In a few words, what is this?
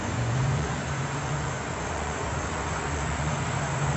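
ambience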